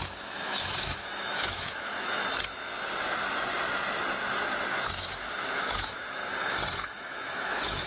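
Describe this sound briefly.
Vacuum cleaner running steadily, its hose nozzle held against a cat's fur and face, so the suction rush wavers and dips as the nozzle moves and is partly blocked.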